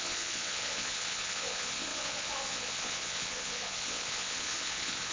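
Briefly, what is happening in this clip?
Chopped onions sizzling in hot oil in a skillet while being stirred with a silicone spatula.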